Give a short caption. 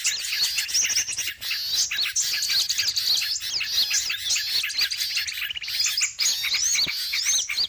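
A dense, noisy chorus of many small songbirds chirping, trilling and whistling all at once without a break, in quick rising and falling notes. It is a bird-lure (pikat) track mixing sooty-headed bulbul calls with small-bird calls, meant to draw wild birds in.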